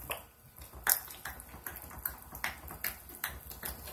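Spatula stirring and pressing thick, lumpy hot-process soap batter in a ceramic crock pot insert, making soft wet smacks and clicks, two or three a second and unevenly spaced. The lumpiness comes from stick blending the batter.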